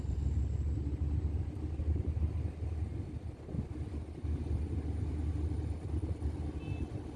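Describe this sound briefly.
Motorcycle and road-traffic engines idling, a low steady rumble.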